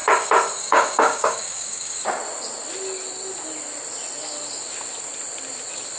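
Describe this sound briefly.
Steady, high-pitched chorus of insects chirring.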